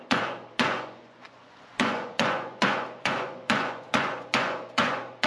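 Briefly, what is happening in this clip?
Body hammer striking a sheet-metal car fender against a dolly.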